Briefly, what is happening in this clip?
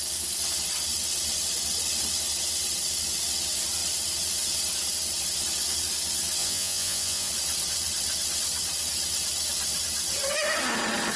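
Myford lathe running with a steady high hiss while a flat-bottom drill cuts into hard steel.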